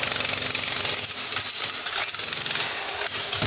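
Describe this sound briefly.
Corded electric demolition hammer driving a chisel bit into a stone flagstone floor. It runs in long bursts, stopping briefly several times.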